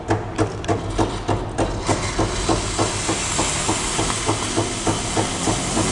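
Gemilai CRM3018 thermoblock espresso machine steaming: a rhythmic knocking pulse about three times a second, with the hiss of steam from the wand setting in about two seconds in and building.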